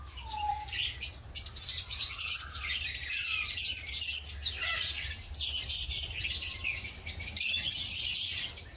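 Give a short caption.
A flock of masked lovebirds (wild-type green) chattering, with many shrill, high chirps and squeaky calls in overlapping bursts.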